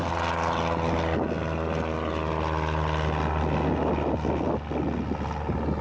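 1979 Cessna 172N Skyhawk's four-cylinder Lycoming engine and propeller running at full take-off power as the plane lifts off and climbs away: a loud, steady drone.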